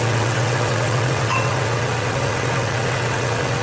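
Supercharged Toyota 3.4 L 5VZ-FE V6 running steadily with an even hum, just after its first start following cylinder-head and head-gasket replacement. One short clink about one and a half seconds in.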